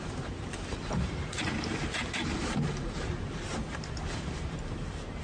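A cloth rag wiping the steel blades of a pair of bonsai scissors: a few short, faint rubbing and handling sounds in the first three seconds.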